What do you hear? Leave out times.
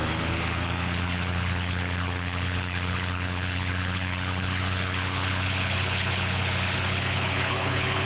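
Paramotor engine and propeller running steadily in flight.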